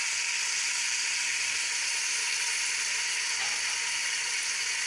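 Sliced onions, just tipped into hot oil in a cooking pot, sizzling with a steady hiss.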